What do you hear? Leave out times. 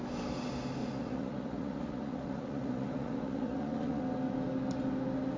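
Steady low hum of room tone at a computer, its faint tones creeping slightly higher.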